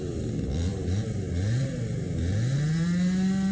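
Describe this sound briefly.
Two-stroke chainsaw revving up and down in quick blips.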